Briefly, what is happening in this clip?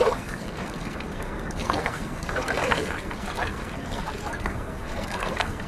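Small waves of glacial meltwater lapping and trickling at the shoreline in irregular splashes.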